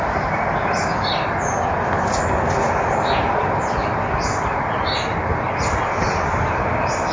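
Triumph Street Triple R's 675 cc inline-three idling steadily on a cold start. Small birds chirp again and again over it.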